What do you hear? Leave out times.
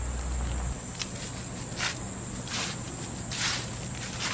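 Crickets chirping in a fast, steady pulse through a night-time film soundtrack.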